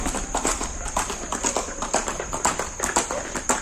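Horse's hooves clip-clopping on a concrete road, a quick, uneven run of strikes several times a second as a ridden horse approaches.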